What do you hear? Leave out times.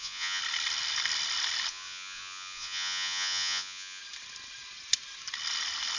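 Flat hand file rasping across the aluminium-alloy backstrap of a Beretta 92FS pistol frame clamped in a vise, cutting flats into the grip.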